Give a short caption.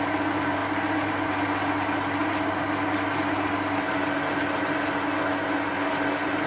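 Small Chinese bench metal lathe running steadily under power feed, its leadscrew turning and driving the carriage along to spread freshly applied Loctite 767 anti-seize over the screw.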